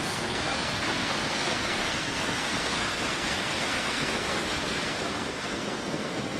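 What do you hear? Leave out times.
A large waterfall pouring over a cliff, heard from close by at its brink: a loud, steady rush of falling water.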